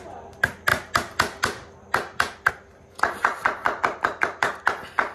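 Hammer tapping a nail into a leather boot heel counter on a shoe last: a few separate taps, a short pause, then a quick even run of about four taps a second.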